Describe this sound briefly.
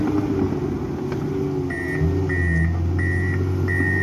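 Komatsu D61 crawler dozer's diesel engine running under load while it cuts and pushes soil.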